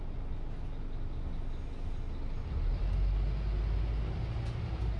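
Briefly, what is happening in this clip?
Scania OmniCity bus heard from inside the saloon while driving: the diesel engine and drivetrain run with a steady low rumble.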